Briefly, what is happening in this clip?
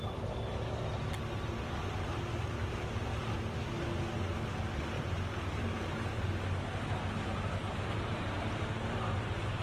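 Low, steady engine hum of an approaching motorboat, slowly growing louder.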